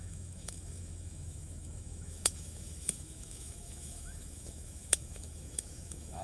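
Open wood fire crackling under fish on a wire grill: a handful of sharp, separate pops over a faint steady hiss.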